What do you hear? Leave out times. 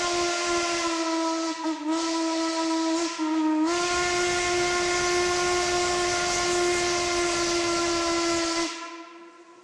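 Newly installed steam whistle on steam locomotive HLC No. 17 blowing the grade-crossing signal: long, long, short, long. Quieter steam hiss comes before the first blast.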